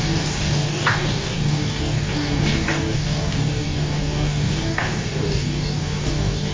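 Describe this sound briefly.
Plantain batter balls deep-frying in hot oil: a steady sizzle with scattered sharp pops and crackles, while a slotted spatula stirs them in the pan.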